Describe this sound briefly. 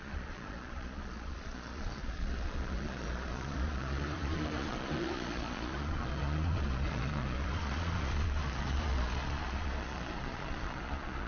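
City street traffic.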